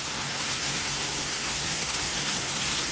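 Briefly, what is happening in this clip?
Heavy rain pouring steadily, beating on grass and splashing into puddles.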